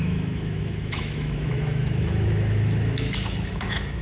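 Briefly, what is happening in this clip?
A person chewing food close to the microphone: a steady low munching sound with many scattered wet clicks and crunches.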